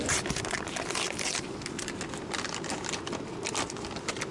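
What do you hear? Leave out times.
Screw-on gas canister backpacking stove burning with a steady rushing hiss under a pot of water, with many small crackles and pops as the water heats.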